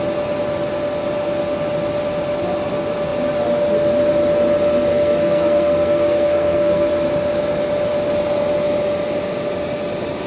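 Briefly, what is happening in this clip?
Steady mechanical hum with one constant mid-pitched tone in it, like a fan or other running machine.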